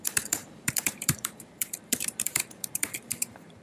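Typing on a computer keyboard: a quick, uneven run of key clicks as a name is typed in.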